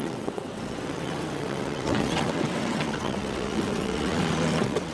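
Jeep Wrangler JK Unlimited's engine running at low revs as it rock-crawls, the note swelling a little in places, with scattered knocks and crunches of tyres and rock under the wheels.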